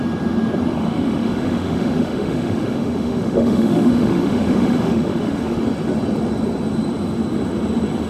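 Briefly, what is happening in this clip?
ÖBB Eurocity passenger coaches rolling past as the train arrives, a steady rumble of wheels on rails.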